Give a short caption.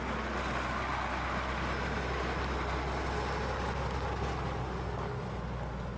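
Ford L8000 medium-duty truck driving past on gravel.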